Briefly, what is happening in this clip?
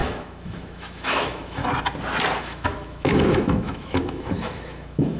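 A series of irregular knocks and clunks of wood and metal.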